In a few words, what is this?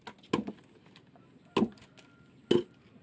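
wood chopping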